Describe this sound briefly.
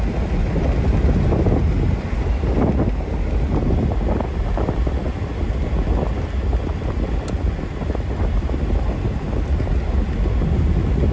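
Wind buffeting the microphone over the low rumble of a 1979 Corvette's 350 V8 and its tyres, heard from inside the cabin while cruising at steady speed.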